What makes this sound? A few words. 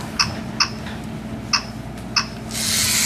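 Lego robot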